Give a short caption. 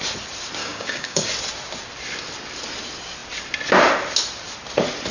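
Hands mixing crumbly butter-and-flour cookie dough in a plastic bowl.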